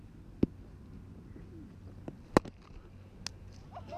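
A loud, sharp crack of a cricket bat striking the ball about two and a half seconds in, with a fainter click about half a second in and another near the end.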